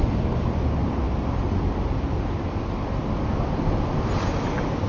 Berlin Wall of Sound, Erich-Keller-Bruecke over Teltowkanal and highway 080909
Germany